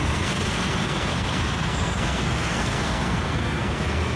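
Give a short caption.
Steady motor traffic on a busy city road, with engines running and tyres on the road surface.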